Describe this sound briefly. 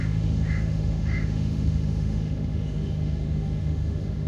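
Open-air background with a steady low rumble.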